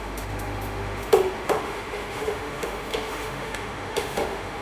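Metal ladle clinking and knocking against the sides of a steel pot while stirring crushed horse gram and moong dal into water, about six irregular clinks over a low steady hum.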